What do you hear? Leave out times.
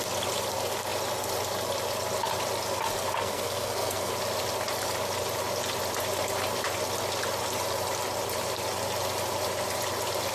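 Meatballs and sliced onion sizzling steadily in hot oil in a frying pan, with a wooden spatula stirring through them.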